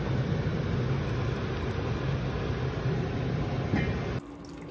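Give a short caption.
Broth dripping and splashing back into a simmering pot as cooked chicken pieces are lifted out with metal tongs, over a steady background noise.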